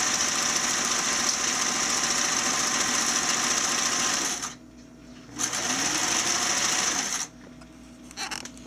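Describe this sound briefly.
Singer 347 sewing machine running at speed in four bursts.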